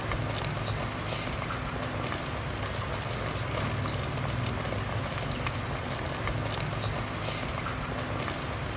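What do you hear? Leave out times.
Instant ramen broth simmering in a stainless steel pot.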